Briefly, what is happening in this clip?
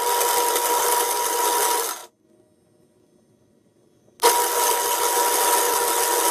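Metal lathe running while a knurling tool presses a knurl into a spinning steel pin, a steady machine sound with a low hum.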